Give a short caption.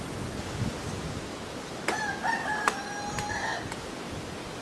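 Loose volcanic stones clacking and scraping against each other as they are lifted and set down, with several sharp knocks.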